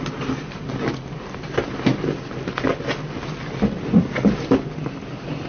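Handling of a Damier Ebene canvas handbag and a black zippered pouch being slid in and out of it: soft rustling with a string of light clicks and taps, the loudest a quick cluster about three and a half to four and a half seconds in.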